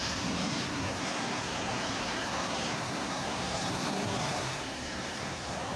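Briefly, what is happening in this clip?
Small surf breaking and washing up on a sandy beach.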